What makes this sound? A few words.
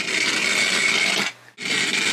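pullback toy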